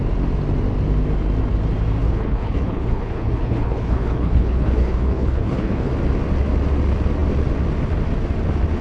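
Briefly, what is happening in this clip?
BMW R1200GS flat-twin engine running at road speed under a heavy, steady low rumble of wind on the microphone.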